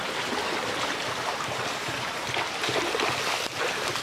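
Muddy floodwater rushing in a fast, shallow torrent over paved concrete: a steady rush of flowing water.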